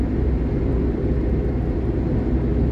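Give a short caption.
Steady engine and road noise of a moving vehicle.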